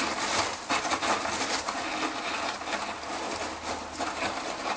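Packing material rustling and crinkling in a cardboard box as hands rummage through it, with many small crackles and scrapes.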